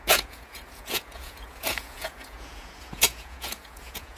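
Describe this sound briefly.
A small metal hand shovel scraping and scratching through dry soil and grass, in a string of sharp scrapes and taps.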